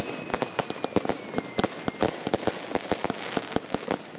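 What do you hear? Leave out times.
Category II consumer fireworks going off in the air: a dense, continuous run of bangs and crackling.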